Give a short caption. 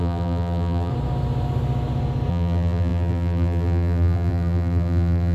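Metra EMD F40PH diesel locomotive with a 16-cylinder two-stroke engine, running close by: a loud, steady low drone with several steady higher tones above it. A few short clicks come through.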